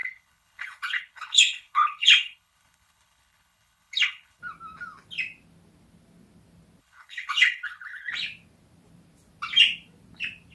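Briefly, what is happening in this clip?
Budgerigars chirping and warbling in short bursts.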